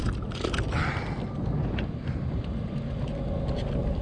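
Jet ski engine running at idle under a steady low rumble of wash against the hull, with scattered clicks and knocks from fishing tackle being handled.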